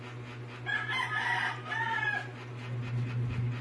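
A rooster crowing once, about a second in, a pitched call of about a second and a half that rises, holds and falls away at the end.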